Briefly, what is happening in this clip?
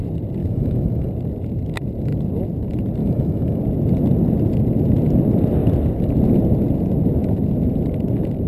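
Wind rushing and buffeting over the microphone of a camera carried by a skier going downhill through deep powder, growing steadily louder as speed builds.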